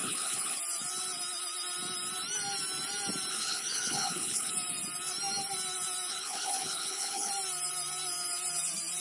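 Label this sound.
power tool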